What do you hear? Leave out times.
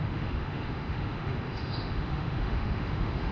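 Wind buffeting the microphone, a steady low rumble.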